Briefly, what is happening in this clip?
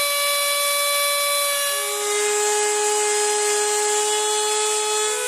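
Handheld rotary tool spinning a fluted carbide burr against a stacked-leather knife handle.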